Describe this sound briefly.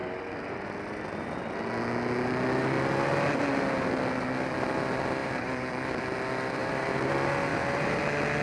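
Formula Ford racing car's engine, heard from the cockpit as the car laps.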